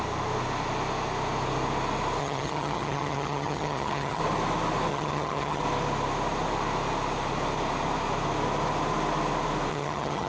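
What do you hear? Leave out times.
Forklift engine running steadily while its hydraulics raise the mast and forks.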